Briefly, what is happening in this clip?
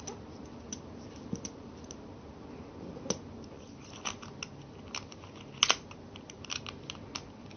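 Handling noise of a steel wristwatch turned over in the fingers: faint scattered light clicks and taps at irregular intervals over a low room hum.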